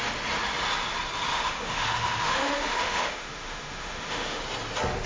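Green FrogTape painter's tape being peeled slowly off a painted surfboard, a faint tearing noise that stops about three seconds in, followed by a short tick near the end.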